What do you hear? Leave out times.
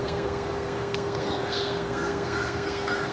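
Birds calling.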